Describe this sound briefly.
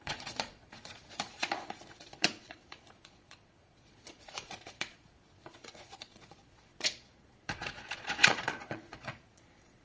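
Cardboard box and clear plastic tray being opened and handled.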